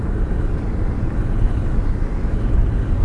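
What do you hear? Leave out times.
A car driving along the road: a steady low rumble of engine and tyre noise.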